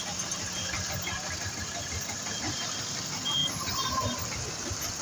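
Road traffic on a busy highway: diesel truck engines running at low speed in a queue, with steady road noise.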